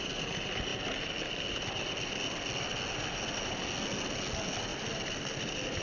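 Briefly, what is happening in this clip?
Model railway train running along the layout's track, heard from on board: a steady whine with irregular ticks as the wheels pass over rail joints and points.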